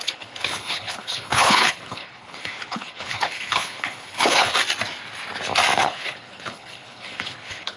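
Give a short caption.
A white paperboard retail box and its paper wrap being torn open and crumpled by hand: irregular crinkling and crackling.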